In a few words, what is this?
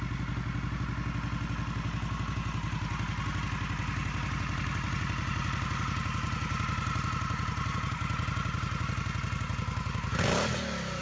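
motorcycle engine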